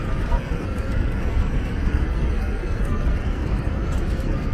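City street ambience at a busy crossing: a steady low rumble of vehicle engines and traffic, with indistinct voices of passers-by.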